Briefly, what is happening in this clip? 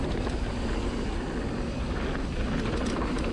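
Mountain bike descending a rough downhill trail: a constant rumble of tyres over rock and dirt with the bike rattling and clattering, and wind rushing over the action camera's microphone.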